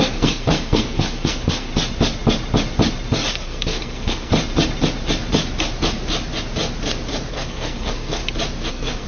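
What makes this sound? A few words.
plastic wrap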